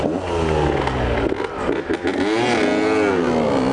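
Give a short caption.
KTM 125 two-stroke motard engine ridden hard through the gears.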